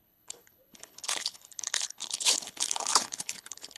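Foil hockey-card pack being torn open and crinkled in the hands: a few light ticks, then a dense crackling rustle from about a second in, lasting about two and a half seconds.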